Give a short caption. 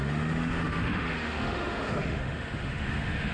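Homemade tractor's engine running close by, with the machine rattling as it moves.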